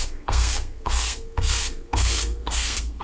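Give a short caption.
Leather being rubbed by hand: the edge of a leather sleeve is burnished with a wooden slicker and a cloth, a steady rubbing hiss.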